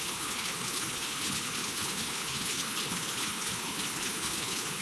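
Steady rainfall, an even hiss of rain at a constant level.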